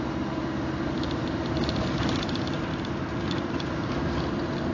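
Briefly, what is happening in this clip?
Car driving along a road, heard from inside the cabin: steady engine and road noise with a constant hum running underneath.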